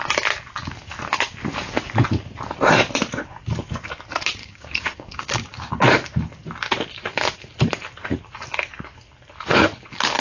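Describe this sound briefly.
A dog crunching and chewing a duck-foot treat.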